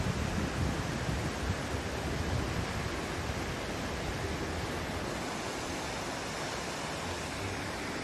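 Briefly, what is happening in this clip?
Dynjandi waterfall and the cascades below it: a steady, loud rush of falling and tumbling water, with low swells now and then from wind buffeting the microphone.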